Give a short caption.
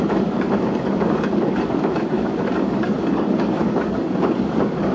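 Heavy rain in a strong gusting wind: a steady roar of rain pouring down and trees being blown about.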